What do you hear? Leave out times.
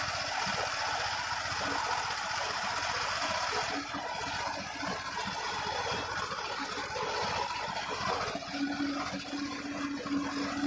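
Tractor's diesel engine running steadily while tilling a field, heard from the driver's seat.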